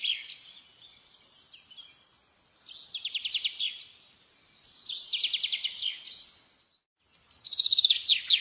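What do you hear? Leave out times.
Songbird singing.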